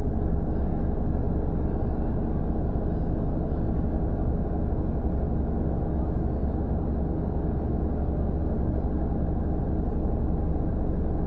Igoumenitsa, Greece - Road to Corfu